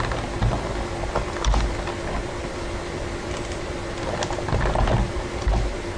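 Computer keyboard and mouse clicks: a few scattered keystrokes and clicks, unevenly spaced, as short codes are typed into a spreadsheet-like grid. A faint steady hum lies underneath.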